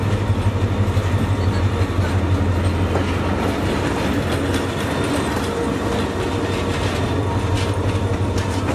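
Diesel locomotive engine running with a steady low drone as it pulls out and passes close by. Near the end the passenger coaches follow, their wheels clicking over the rail joints.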